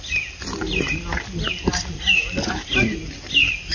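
A bird calling: about seven short, high chirps, each falling in pitch, repeated evenly roughly every two-thirds of a second. Softer low sounds lie underneath.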